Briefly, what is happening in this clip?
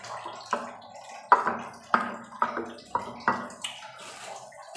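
Green chilies being crushed by hand in sambal on a plastic plate.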